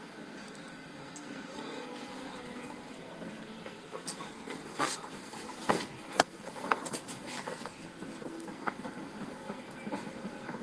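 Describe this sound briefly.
Shopping trolley rolling over a concrete warehouse floor: a steady rattle and rumble, with a few sharp knocks.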